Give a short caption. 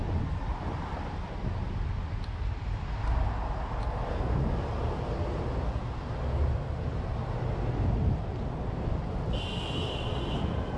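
Steady road traffic noise with a continuous low rumble, heard from a moving bicycle.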